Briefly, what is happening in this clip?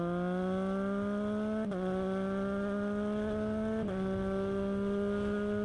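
Yamaha MT-09's three-cylinder engine through a Revoc SP carbon full exhaust system, heard from the rider's seat.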